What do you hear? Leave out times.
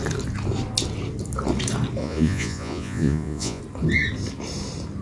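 Close-up chewing and mouth sounds of a person eating chicken curry and rice by hand: irregular wet smacks and small clicks, with the occasional crunch.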